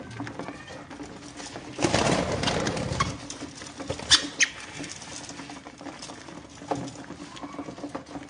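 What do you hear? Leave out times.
Budgerigars pecking and scuffling at seed and chopped greens, a patter of small irregular clicks with occasional short chirps.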